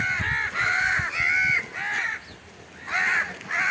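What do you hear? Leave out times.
Crows cawing over and over, many calls one after another.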